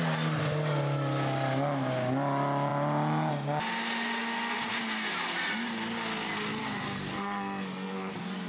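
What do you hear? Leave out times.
Renault Clio RS race car's four-cylinder engine revving hard: the note drops as the car brakes into a bend and climbs again as it accelerates out. This happens several times over a series of passes.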